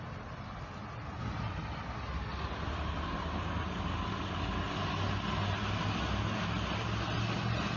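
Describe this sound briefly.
Heavy military vehicle engines running as armoured vehicles move along the street, a steady low engine sound that grows gradually louder.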